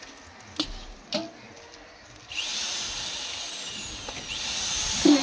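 Two knocks, then about halfway through an electric concrete needle vibrator's motor switches on and runs up into a steady whining hum, growing louder toward the end.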